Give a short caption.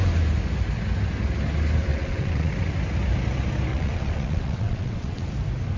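Street traffic: a steady low rumble of engines and tyres.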